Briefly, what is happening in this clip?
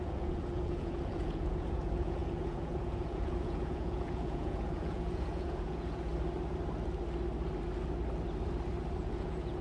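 Boat engine running steadily, heard from on board: a constant low drone with a steady hum on one pitch.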